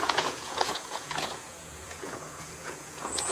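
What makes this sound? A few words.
paper bag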